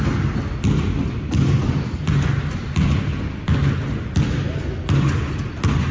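Basketballs being dribbled on a hardwood gym floor: one ball bounces in a steady rhythm of about three bounces every two seconds, with fainter bounces from other balls between them, echoing in the large hall.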